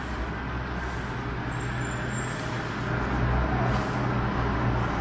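Steady low rumbling background noise, a little louder from about halfway through.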